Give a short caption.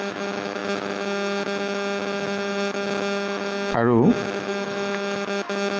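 Steady electrical hum with a buzzy stack of overtones, running unchanged under the recording.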